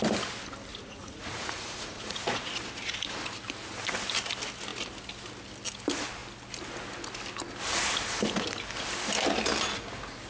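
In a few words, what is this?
lathe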